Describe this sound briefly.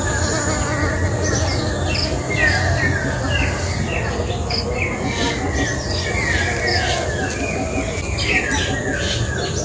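Insects and birds: a steady low hum under runs of short, falling chirps that repeat throughout.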